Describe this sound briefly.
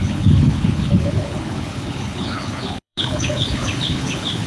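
Small birds chirping over and over, short high chirps, against a steady outdoor background hiss and low rumble.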